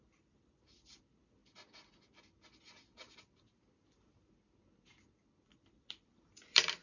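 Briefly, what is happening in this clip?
A pen signing a paper card: faint scratchy strokes and small clicks of handling.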